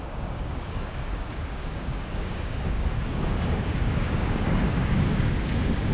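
Wind buffeting the microphone of a cyclist riding a road bike: a steady rushing noise, heaviest in the low end, that grows a little louder about halfway through.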